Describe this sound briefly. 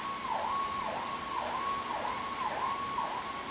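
Emergency vehicle siren.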